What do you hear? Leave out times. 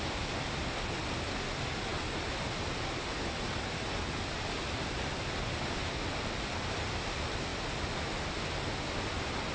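Water pouring over a small creek waterfall, a steady, unbroken rush of noise with no change in level.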